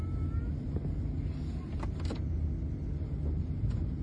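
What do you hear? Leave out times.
Cabin noise of a Boeing 787-9 airliner rolling out on the runway after landing: a steady low rumble from the engines and the wheels on the tarmac, with a few faint knocks and rattles.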